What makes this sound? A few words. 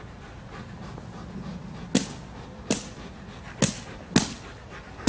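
dog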